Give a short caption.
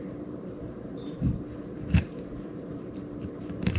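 Fillet knife cutting the rib bones out of a brown trout fillet on a plastic cutting board.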